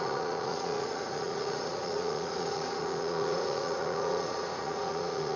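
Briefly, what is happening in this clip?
A maple offcut pressed against a wood spindle turning fast on a lathe: a steady friction rubbing with a whine, the wood heating until it burns a dark band into the turning.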